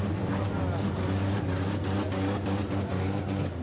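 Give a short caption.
Several demolition-derby minivan engines running hard under load.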